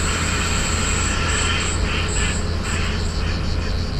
Electric locomotive and and electric passenger train. Recorded with Lom Usi Pro.